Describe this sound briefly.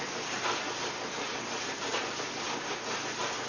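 Steady hiss, with a few brief scratchy swishes of a paintbrush scrubbing acrylic paint across a canvas.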